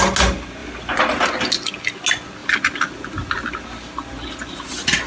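An egg cracked against the edge of a bowl: two sharp taps at the start, then quieter shell crackling, squishing and small clicks as it is broken open and emptied in.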